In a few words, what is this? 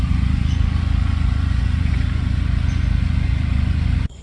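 rumble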